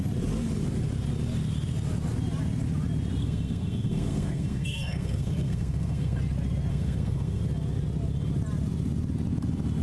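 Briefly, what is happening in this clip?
Motorcycle engines running at low speed in dense street traffic, a steady low rumble.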